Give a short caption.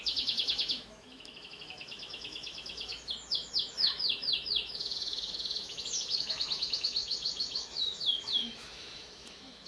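White canary singing vigorously in long runs of fast trills, rolls and quick rising and falling notes.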